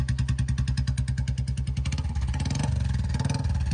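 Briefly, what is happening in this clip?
Royal Enfield Classic 350 Reborn's 349 cc single-cylinder engine, running through a straight-pipe exhaust with the catalytic converter removed.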